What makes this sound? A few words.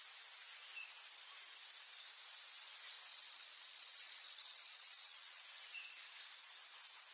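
insects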